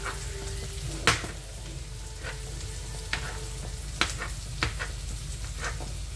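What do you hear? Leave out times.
Knife cutting cooked merguez sausage on a plastic cutting board, sharp irregular knocks as the blade reaches the board, over the steady sizzle of onions frying in a pan.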